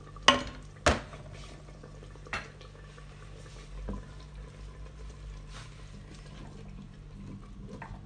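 Spoon stirring yogurt into masala in a clay cooking pot, knocking and scraping against the pot. Two sharp knocks come about half a second in, and a run of light clicks near the end.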